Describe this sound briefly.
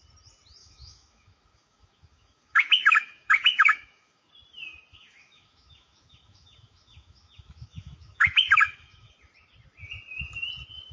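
Caged decoy stripe-throated bulbul calling.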